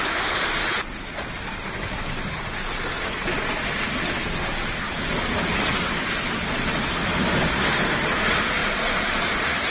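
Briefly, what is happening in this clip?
Building collapse: a steady rush of falling masonry and rubble as a house comes down.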